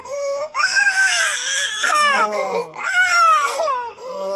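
A baby crying hard: a run of four or five pitched wails, each rising and falling and broken off by short gasps for breath.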